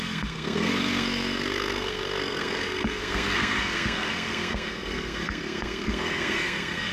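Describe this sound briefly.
Dirt bike engines idling and blipping, among them a 2015 Yamaha YZ450F's four-stroke single.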